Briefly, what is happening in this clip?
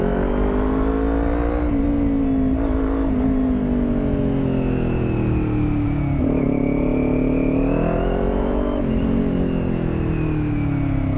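Kawasaki Ninja 400's parallel-twin engine running while the motorcycle is ridden. The revs rise and fall again and again, with sudden drops in pitch where gears change.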